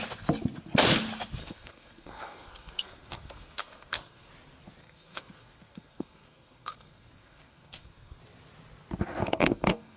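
Two shotgun shots about a second apart, fired at a flying bird, followed by a scattering of light, sharp clicks and knocks.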